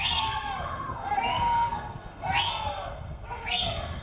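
High-pitched shouts of encouragement from people at the poolside for the swimmers, repeated about once a second.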